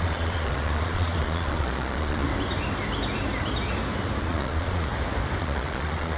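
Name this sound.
ambience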